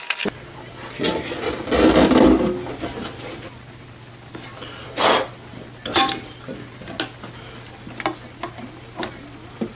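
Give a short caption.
Screwdriver turning screws into the plastic bottom cover of a turntable.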